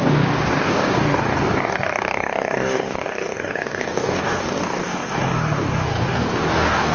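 Road traffic: small motorcycles and cars passing close by, their engine sound swelling and fading as they go past.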